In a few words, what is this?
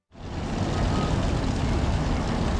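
traffic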